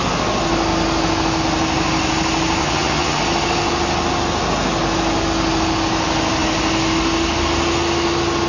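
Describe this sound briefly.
Engine of a 450 kW biogas-fuelled generator set running steadily: a loud, even machine noise with a constant hum.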